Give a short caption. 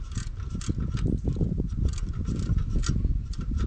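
Small clicks and light metallic rattles of hands working on a gas pack's gas valve, fitting the wire connectors and small parts.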